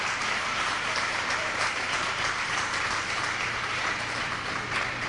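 Audience applauding: a steady patter of clapping with a few louder individual claps standing out.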